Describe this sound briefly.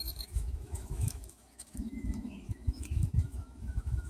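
A Jindo puppy pawing and stepping in a shallow muddy puddle among weeds: soft, intermittent splashes and patter.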